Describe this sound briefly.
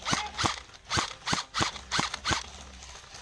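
Airsoft guns firing.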